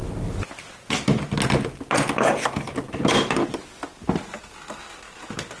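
A key working in a door lock and a metal lever handle being turned: a string of sharp clicks and knocks, the loudest about three seconds in, as the door is unlocked and pushed open.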